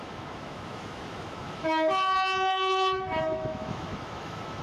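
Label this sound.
train horn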